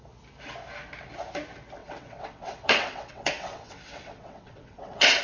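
A plastic mixing cup is handled while a small rocker switch is pressed into a hole in its side: soft rustling, then two sharp plastic clacks, about two and a half seconds in and near the end, as the switch is pushed home.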